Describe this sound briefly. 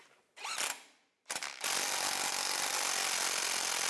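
Impact wrench running down the nut on a sway bar end link.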